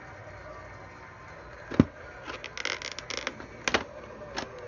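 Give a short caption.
Plastic VHS clamshell case being handled: a scatter of sharp clicks and taps as it is turned over and swung open.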